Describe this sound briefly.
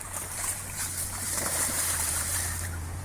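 Hooked coho salmon splashing and thrashing at the surface of a shallow river, over the steady rush of the current.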